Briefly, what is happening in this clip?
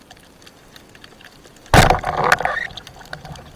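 Underwater ambience of faint, irregular clicks and crackles.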